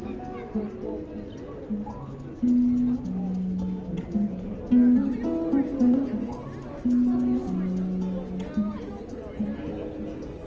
Girl Busker, Worcester, UK - Girl Busker
An unknown girl busker on the High Street, a popular spot for street artists. MixPre 6 II 2 x Sennheiser MKH 8020s + Rode NTG3